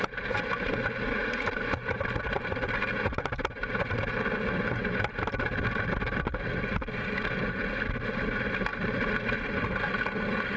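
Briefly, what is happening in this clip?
Can-Am Spyder three-wheeled roadster running steadily on the road, its engine and road noise heard close up from the front of the machine.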